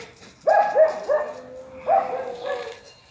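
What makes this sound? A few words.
dog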